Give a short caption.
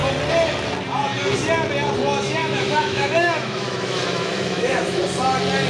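Several four-cylinder stock car engines racing together, their pitch rising and falling over and over as the cars accelerate and lift through the corners.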